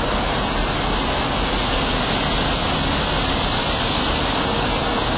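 Steady engine noise from tractor pulling, with a faint rising tone near the end as an engine revs up.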